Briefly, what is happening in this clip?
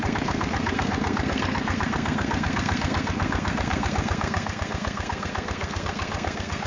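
Small diesel pump engine running steadily with a rapid, even chug.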